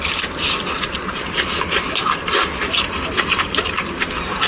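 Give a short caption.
Close-up crunching and chewing of KFC Extra Crispy fried chicken: the breading crackles in many short, sharp snaps as it is bitten, chewed and pulled apart.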